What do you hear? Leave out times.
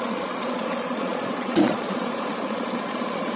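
Hot oil sizzling steadily in a frying pan as sliced smoked sausages fry.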